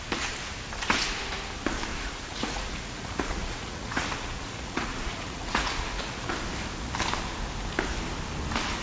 Kirch San Martino, Durchgang und Gehen
22 July 2011, 11:55